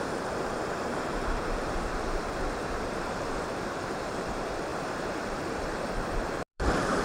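Steady rush of a shallow stream running over stones in rapids. The sound drops out for a split second about six and a half seconds in and returns louder.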